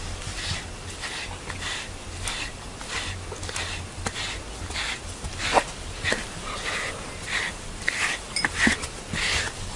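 A pet brush drawn through a cat's fur in repeated short strokes, roughly two a second, with a few sharper clicks about midway.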